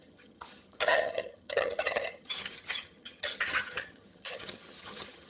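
Toaks 500 ml titanium cook kit clinking and rattling in several short bursts as it is handled and stuffed into its sack.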